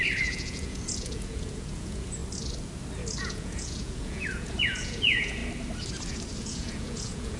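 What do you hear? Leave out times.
Wild birds chirping and calling.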